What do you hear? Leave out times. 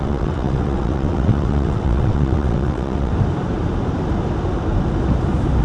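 Steady road noise of a car driving on a wet, slushy highway, heard from inside the cabin: tyre hiss on the wet pavement over a low, even hum.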